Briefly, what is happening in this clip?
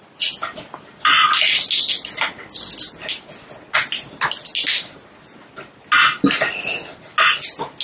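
Irregular rustling and scraping with a few soft knocks, handling noise from the camera being moved about.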